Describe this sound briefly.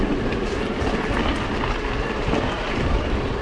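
E-mountain bike riding over rough ground: a steady rumble of tyres and frame with many scattered small clicks and rattles.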